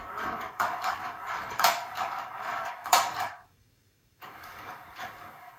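Battery-powered interactive cat toy running: its small motor and plastic gears whirr and click as the feather pops in and out of the holes, with a few sharper clicks. The motor stops a little under three and a half seconds in and starts again about a second later.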